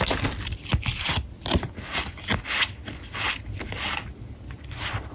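Pokémon trading cards pulled from a foil booster pack and slid past one another by hand: a string of faint, short swishes and rubs.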